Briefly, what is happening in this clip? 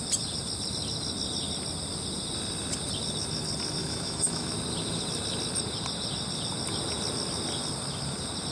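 Steady chorus of insects chirring at several high pitches, with a few short clicks now and then.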